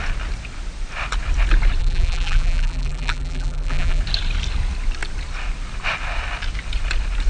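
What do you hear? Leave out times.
Canoe paddling.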